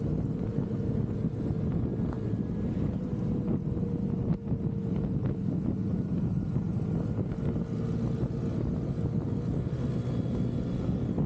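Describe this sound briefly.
Motorcycle running steadily at cruising speed, its engine drone mixed with wind and road noise from riding.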